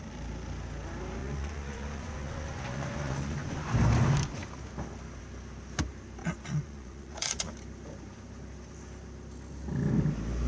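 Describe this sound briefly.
Car engine running, heard inside the cabin while the car drives slowly.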